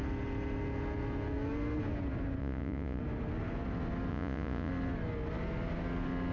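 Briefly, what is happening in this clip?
2024 Ski-Doo MXZ X-RS 850 E-TEC snowmobile under way, its two-stroke twin engine running steadily near 5200 rpm, with a whining note that drifts up and down as the sled's speed changes.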